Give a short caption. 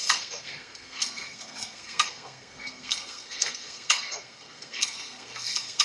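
Welded wire mesh machine running.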